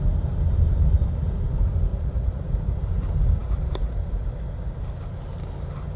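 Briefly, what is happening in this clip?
Steady low rumble of a car's engine and tyres heard from inside the cabin while driving in city traffic.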